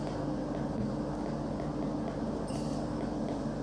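Steady low electrical hum with a few faint light clicks, one a little stronger about a second in: stylus taps on a tablet screen while handwriting.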